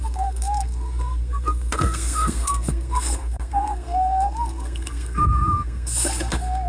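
A person whistling a slow, wandering tune in held notes, with a few knocks and rustles of books being handled over a steady low hum.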